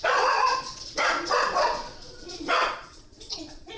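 A dog barking, about five short barks over the first three seconds.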